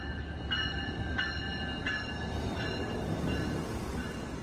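Siemens SC44 Charger diesel locomotive and bilevel passenger cars rolling slowly past on arrival, a steady low rumble with several short high-pitched wheel squeals in the first two seconds.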